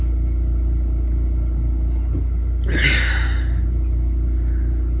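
Steady low hum of room tone, with a brief soft hiss about three seconds in.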